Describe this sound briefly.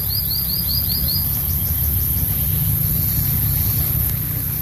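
Outdoor garden ambience: a steady low rumble under a faint high insect hiss.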